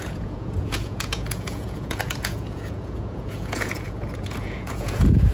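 Plastic blind-bag packet crinkling and rustling as it is torn open and emptied, with small clicks of plastic toy bricks being handled. A dull thump about five seconds in.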